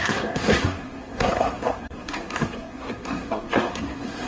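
Cardboard panels of a cat scratching playhouse being handled and pressed into place: scattered rustles and soft knocks, with two sharper knocks near the end.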